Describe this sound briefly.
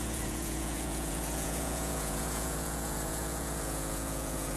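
Fiat 640 tractor's diesel engine running steadily.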